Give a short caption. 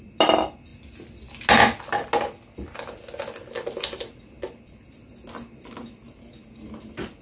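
Jata blender's plastic jar knocked as it is lifted off its base, with two sharp knocks.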